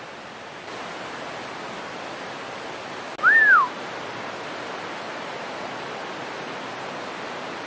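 Steady rushing of river water, a little louder from about half a second in. Near the middle comes one short whistled note that rises and then falls.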